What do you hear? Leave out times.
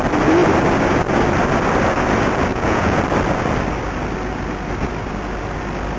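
Loud, steady rushing wind noise on the onboard camera of a Flite Test Versa Wing in flight, mixed with the drone of its electric pusher motor and propeller.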